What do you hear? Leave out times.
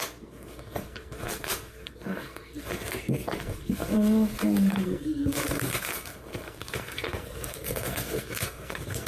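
Brown paper packaging being torn open and crinkled by hand, a run of irregular sharp crackles and rips as the wrapping is pulled off a small box.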